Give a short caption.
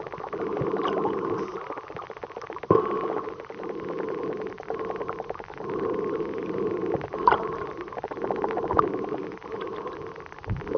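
Muffled underwater sound picked up by a submerged camera.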